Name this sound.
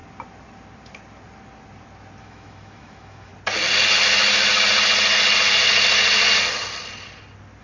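blender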